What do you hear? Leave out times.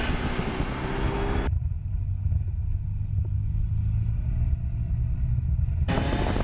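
Kawasaki Z900's inline-four engine accelerating hard, its revs climbing in several rising sweeps as it pulls through the gears, under heavy wind rush on the camera.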